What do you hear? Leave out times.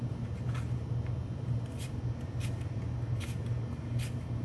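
Chef's knife slicing carrots on a plastic cutting board.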